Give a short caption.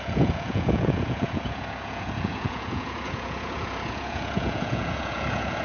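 John Deere 5075E tractor's diesel engine running steadily under load as it pulls a cultivator through a field, growing louder as the tractor comes close.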